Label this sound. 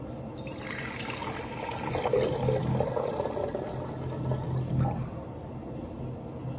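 running water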